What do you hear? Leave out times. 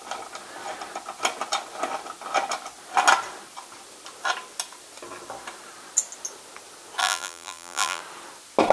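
Light, irregular clicks and ticks of a screwdriver on a small bolt and the plastic pull-start cover being handled as the recoil starter is unscrewed and lifted off a 49cc two-stroke pocket bike engine.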